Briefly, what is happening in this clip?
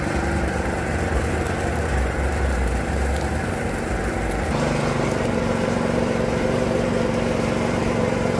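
Small engine running steadily under load, driving the steel rollers of a sugarcane juice press as cane stalks are fed through. The sound shifts abruptly a few times.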